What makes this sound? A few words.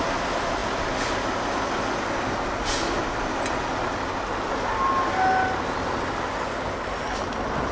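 truck engine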